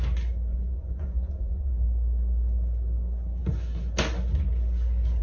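A few light clicks and taps as a pencil and small drawing tools are handled on a desk, the sharpest click about four seconds in, over a steady low hum.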